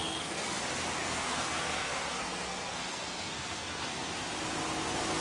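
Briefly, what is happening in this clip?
Cars and vans driving past one after another on a wet road, their tyres hissing on the wet asphalt under the engine noise.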